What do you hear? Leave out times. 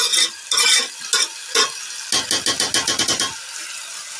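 Steel spoon stirring rice and chopped vegetables in a steel pot, with repeated scraping and clinking strokes against the pot.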